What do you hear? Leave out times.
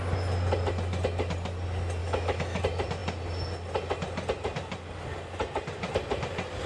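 A JNR Class DE10 diesel-hydraulic locomotive passes with a steady low engine hum. Its train of 12-series passenger coaches follows.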